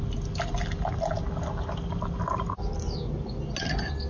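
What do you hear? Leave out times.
Syrup trickling and dripping from a saucepan into a glass jar.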